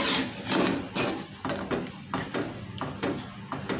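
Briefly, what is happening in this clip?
Metal slotted spoon knocking and scraping against an aluminium saucepan as boiled chillies, shallots and tomato are scooped out of the water, with a few louder clanks.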